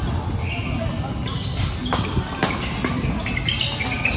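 Badminton rally: sharp racket strikes on the shuttlecock, three in all, about two seconds in, about half a second later, and the loudest near the end, with short squeaks of shoes on the court floor.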